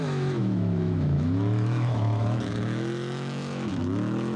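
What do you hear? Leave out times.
Mud racing super truck's engine run hard down the track, its revs rising and falling again and again as the driver works the throttle.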